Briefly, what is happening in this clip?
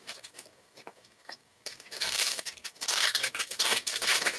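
A stack of football trading cards being shuffled and slid against one another by hand, in about four quiet runs of scratchy friction separated by short pauses.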